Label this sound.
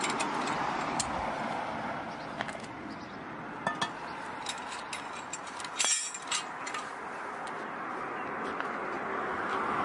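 drain grate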